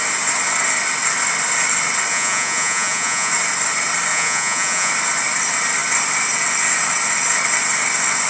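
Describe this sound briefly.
Emco F1 CNC milling machine's spindle running with a steady whine.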